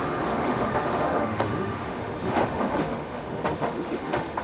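Chuo Rapid Line electric commuter train heard from on board: a steady hum and rumble of the running train, then from about halfway through a quick series of sharp clicks as the wheels pass over rail joints.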